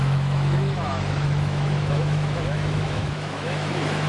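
An engine running steadily, a loud, even low drone, with voices faintly in the background.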